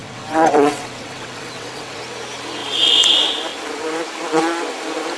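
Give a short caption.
Flying insects buzzing steadily.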